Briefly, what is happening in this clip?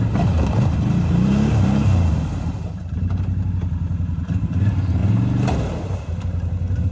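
ATV engine revving hard and easing off as the quad spins its wheels through a flooded, ice-covered puddle, throwing up water and breaking the ice.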